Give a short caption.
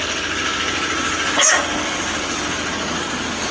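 A small engine running steadily.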